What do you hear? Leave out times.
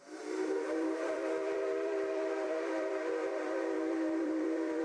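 Whistle of a C57 steam locomotive sounded in one long, steady blast of several pitches at once.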